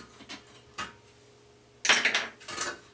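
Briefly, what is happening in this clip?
Recessed toilet paper holder and its backplate clinking and rattling against each other as they are handled and fitted into a hole in the wall: scattered light clicks.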